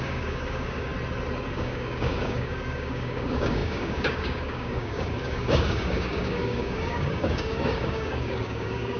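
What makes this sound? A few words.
garbage truck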